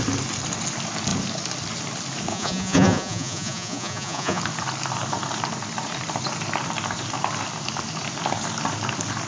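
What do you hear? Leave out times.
Chicken pieces deep-frying in hot oil in a wok, a steady sizzling and bubbling. A slotted spatula turns them and knocks against the pan a few times.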